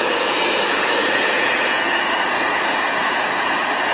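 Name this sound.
vacuum cleaner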